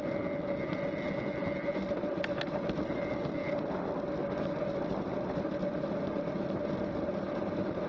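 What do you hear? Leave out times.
A bike in motion at a steady speed: a constant hum that holds one pitch the whole time, with a few sharp clicks or knocks scattered through it.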